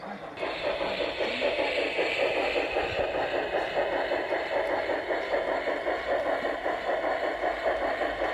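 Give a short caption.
Garden-scale model of an RhB steam tank locomotive running with its sound unit chuffing rapidly and steadily.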